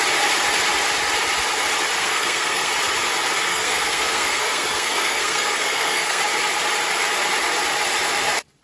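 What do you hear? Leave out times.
Horizontal band sawmill driven by a 4 HP electric motor, running up to speed.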